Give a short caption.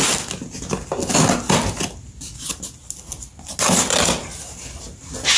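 Packing tape being slit and torn off a cardboard shipping box, heard as a series of short tearing sounds at irregular intervals.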